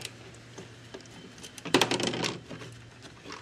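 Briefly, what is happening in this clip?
Scattered small clicks and ticks of a Phillips screwdriver backing out small screws and of the hard plastic housing of a Coinco Mag series bill validator being handled.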